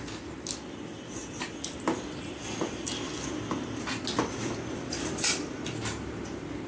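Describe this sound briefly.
Fingers mixing and scooping rice and curry on a stainless steel plate: scattered small clicks and soft scrapes over a steady low hum.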